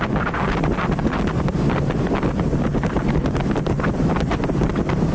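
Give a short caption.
Wind buffeting the microphone on a motorboat running across open water, over the steady drone of its engine and the rush of water past the hull.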